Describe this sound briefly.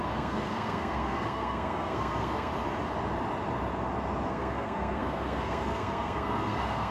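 Steady jet aircraft noise on the ramp.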